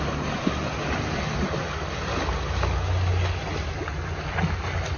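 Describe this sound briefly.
Motorboat engine running steadily as the boat approaches, a low drone, with wind and water noise.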